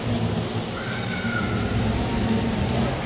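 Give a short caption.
Outdoor street sound with a steady low rumble of wind buffeting the microphone.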